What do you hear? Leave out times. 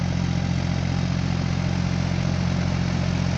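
Powertrac Euro 45 Plus 4×4 tractor's diesel engine running steadily under load while pulling a rotary tiller through wet paddy soil.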